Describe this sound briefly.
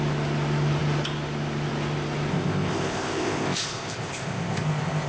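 A steady low mechanical hum.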